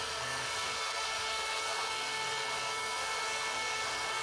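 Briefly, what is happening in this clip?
Parkside PALP 20 A1 cordless 20 V air pump running steadily, blowing air into an inflatable paddling pool.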